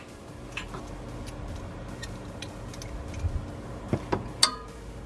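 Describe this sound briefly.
Hand tools clicking and clinking on metal: a socket on a magnetic-tipped extension working an injection pump bolt.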